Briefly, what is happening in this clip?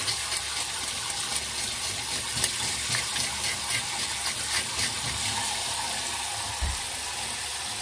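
Kitchen tap running and splashing into a stainless-steel bowl in a sink, with many sharp clicks and rasps of a fish scaler scraping scales off fish under the water.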